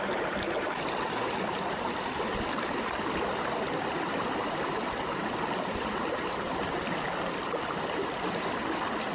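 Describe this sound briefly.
Shallow stream flowing over rocks: a steady rush of running water.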